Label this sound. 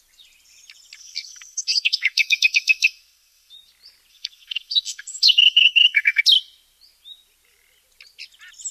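bird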